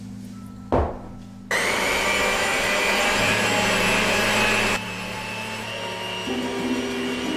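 A handheld electric mixer starts after a short knock about one and a half seconds in and runs steadily, beating eggs and sugar in a glass bowl. It runs quieter from about four and a half seconds in.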